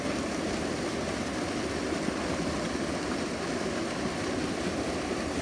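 Steady rush of fast-flowing stream water running over rocks.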